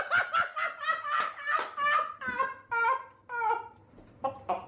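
Laughter: a run of quick ha-ha bursts falling in pitch, a short pause about four seconds in, then a few shorter bursts.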